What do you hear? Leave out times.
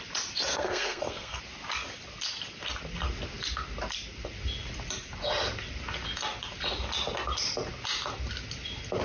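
Close-up slurping of spicy soup noodles and wet chewing, with many short smacks and clicks and a few longer, louder slurps.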